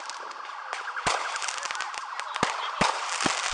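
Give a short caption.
Consumer fireworks and firecrackers going off close by: many sharp, irregular bangs over continuous crackling.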